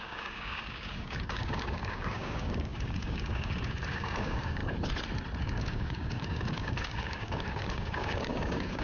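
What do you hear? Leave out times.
Kona Satori mountain bike rolling down a dirt trail: tyre noise and wind buffeting on the camera's microphone make a steady rumble, with frequent clicks and knocks as the bike rattles over bumps.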